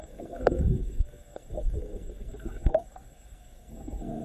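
Muffled water sloshing and gurgling against a half-submerged camera as a smallmouth bass is lowered by hand into the water and released, with several surges and a few sharp knocks; the loudest knock is about three seconds in.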